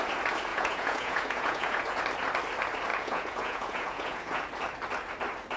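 Wedding guests applauding, many hands clapping at once, the clapping slowly dying away near the end.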